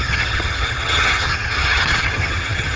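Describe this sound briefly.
Skis sliding and turning on snow.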